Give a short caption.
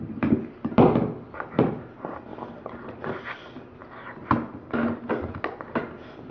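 A dog gnawing and scraping at the plastic edge strip of a cushion-vinyl floor where it meets the wall.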